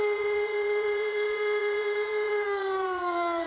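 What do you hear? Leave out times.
E57 electromechanical motor siren sounding the fire-brigade alert.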